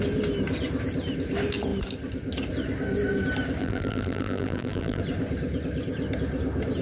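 A steady, evenly pulsing engine-like drone in the background. About one and a half seconds in come a couple of sharp metal clicks from pliers working on the removed diesel fuel-injection pump, and pigeons coo now and then.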